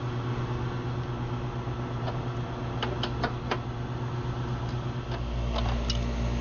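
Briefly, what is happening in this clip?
Pliers clicking and scraping on the compressor's mounting nuts and bolts: a dozen or so short metallic clicks, unevenly spaced.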